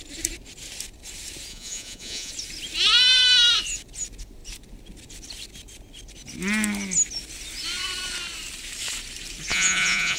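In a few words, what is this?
goat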